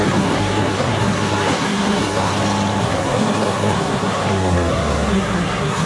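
Kubota DC-93 rice combine harvester's 3.8-litre diesel engine running steadily under load while cutting rice. Its note drops about four and a half seconds in as the machine eases into a turn.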